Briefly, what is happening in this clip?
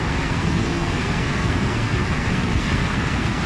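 Car moving slowly through a flooded street, heard from inside the cabin: a steady low rumble of engine and tyres with the wash of water pushed aside by the wheels.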